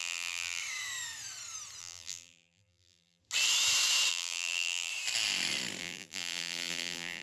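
Hitachi 100 V two-function electric drill running, then let go so its motor whine falls in pitch as it spins down and stops. After about a second of quiet it is switched on again, and the trigger is released and squeezed again a few times.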